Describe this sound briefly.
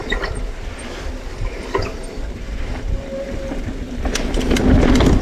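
Mountain bike rolling down a dirt trail: wind rumbling on the camera microphone with tyre noise on the dirt and scattered clicks and rattles from the bike.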